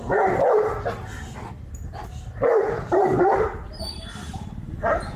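Dog barking in short bursts, two barks, then another two about two and a half seconds later, and one more near the end. It is territorial barking at another dog beyond the gate.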